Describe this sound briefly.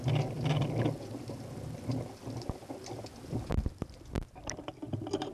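Underwater sound in a harbour.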